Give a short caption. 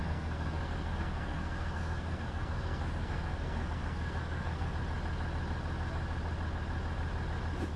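The Batara Kresna railbus's diesel engine idling steadily with a deep low hum while the railbus stands at a station.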